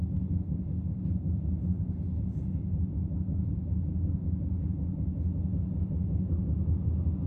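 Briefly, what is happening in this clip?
Israel Railways passenger train running along the track, heard from inside the carriage: a steady low rumble with occasional faint ticks and rattles.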